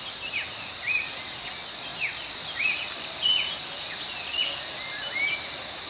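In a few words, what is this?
birds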